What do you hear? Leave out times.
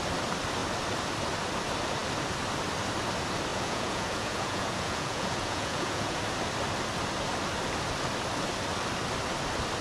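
Mountain stream rushing steadily, an even unbroken noise with no changes.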